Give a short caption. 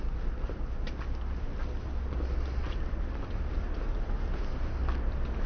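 Footsteps on snow-dusted cobblestones, as irregular sharp steps over a steady low rumble.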